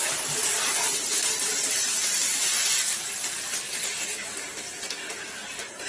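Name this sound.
frying pan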